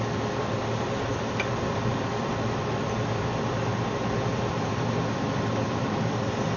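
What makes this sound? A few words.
machinery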